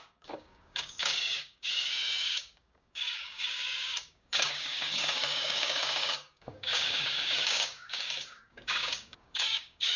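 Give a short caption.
Ratchet wrench working the oil pan bolts loose, in a series of short mechanical bursts with brief pauses between them.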